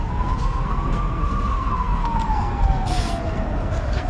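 Emergency vehicle siren wailing, its pitch rising slowly and then falling over a few seconds before starting to rise again, over a steady low street rumble. A short hiss about three seconds in.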